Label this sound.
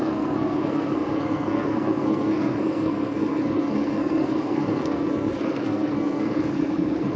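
wind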